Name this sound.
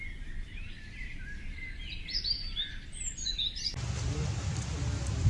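birds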